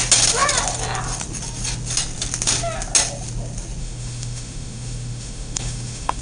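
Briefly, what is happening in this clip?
A kitchen utensil clicking, knocking and scraping irregularly in a pan on the stove, with a few brief voices.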